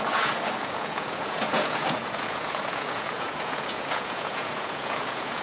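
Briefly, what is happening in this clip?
Wood fire crackling in a small wood-burning stove with its door open, a steady hiss broken by irregular sharp pops and clicks.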